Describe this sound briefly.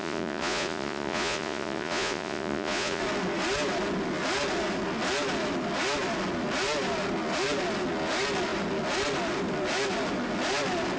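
Honda's 1960s 247cc six-cylinder four-stroke racing motorcycle engine revving hard on a stationary run-up.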